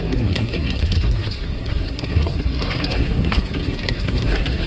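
Mountain bike rolling fast over a rough, stony dirt singletrack: a steady low rumble with frequent clicks and rattles from the bike and stones under the tyres.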